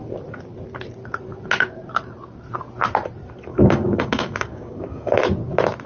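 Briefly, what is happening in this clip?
Slate bars being bitten and chewed: dry, brittle crunches and crackles at an irregular pace, several of them sharp and loud.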